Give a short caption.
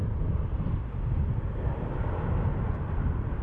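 Ryanair Boeing 737 jet engines at take-off thrust just after lift-off, running as a steady noise with a strong low rumble as the airliner climbs away.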